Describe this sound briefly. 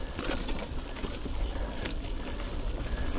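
Mountain bike being ridden along a wet, muddy forest trail over roots, heard through an action camera: a continuous rumble of wind and vibration on the microphone, with tyres rolling through the mud and the bike rattling and knocking over bumps.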